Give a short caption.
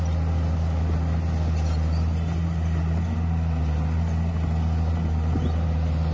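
Heavy diesel engine of a Komatsu D51 bulldozer running under load, its pitch repeatedly rising and falling.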